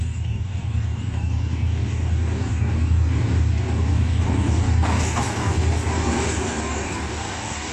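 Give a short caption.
An HGMU-30 diesel-electric locomotive passes close at speed.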